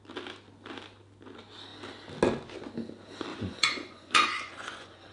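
A fork clinking and scraping on a dinner plate while a mouthful of garlic bread is chewed, with a sharp clink about two seconds in.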